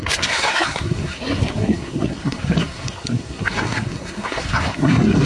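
A large fish thrashing and splashing in shallow, muddy water, with a louder burst of splashing near the end.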